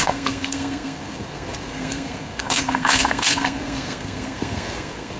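Fingers rubbing and parting hair on a scalp close to the microphone: a couple of brief crackling rustles at the start and a quick cluster of four about three seconds in, over a faint steady hum.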